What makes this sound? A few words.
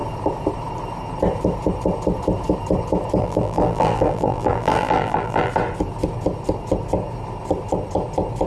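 knife chopping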